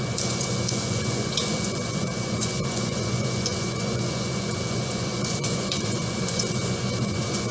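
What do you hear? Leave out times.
Bacon strips sizzling in a frying pan, the grease crackling in scattered pops.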